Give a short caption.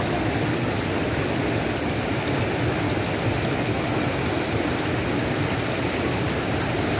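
Shallow mountain stream rushing over rocks and small rapids, a steady, unbroken rush of water.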